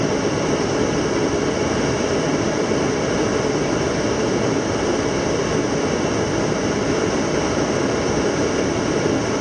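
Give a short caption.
Steady noise inside the cockpit of an Antonov An-124 Ruslan on approach: airflow and the drone of its four Progress D-18T turbofans, with faint steady whining tones over the noise and no change in level.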